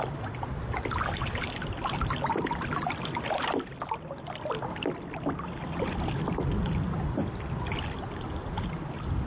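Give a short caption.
Water splashing and lapping around a paddled kayak on calm sea water: a steady wash with many irregular small splashes and drips from the paddle.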